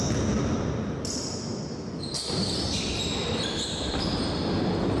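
Basketball game in an echoing gym: a ball bouncing with sharp knocks, and sneakers squeaking on the wooden floor as players move for the rebound.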